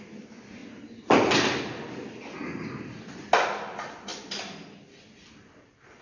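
Two loud thumps about two seconds apart, each ringing on briefly in a large hall, followed by a few lighter knocks.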